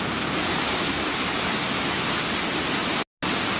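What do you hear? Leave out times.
Waterfall rushing steadily, a wide curtain of water crashing onto rocks.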